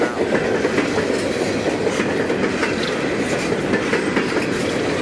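Empty steel coal hopper cars rolling past at close range: a steady, loud rumble of wheels on rail, with light clicks as the wheels cross the rail joints.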